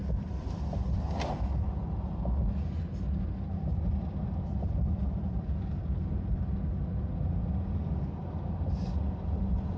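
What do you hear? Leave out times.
Steady low rumble of a car driving along a road, heard from inside the cabin.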